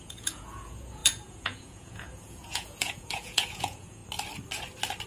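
A hand mixing ghee and sour yogurt in a ceramic bowl: a few scattered clicks against the bowl at first, one of them loud about a second in, then a quick run of wet mixing strokes from about halfway on.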